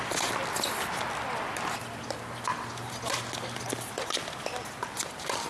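Tennis balls being struck and bouncing: a string of sharp pops at irregular intervals, loudest once right at the start and twice more later, with fainter taps in between.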